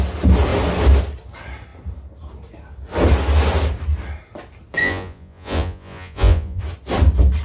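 Old fabric being pulled and torn away from a car headliner board: two long tearing pulls, then a run of short knocks and rustles as the board and cloth are handled.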